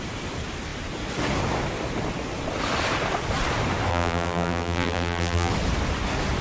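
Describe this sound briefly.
Heavy thunderstorm.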